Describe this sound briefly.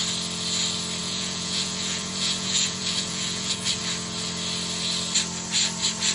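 Airbrush and its compressor running with a steady hum and the hiss of white paint spraying onto a plastic model body.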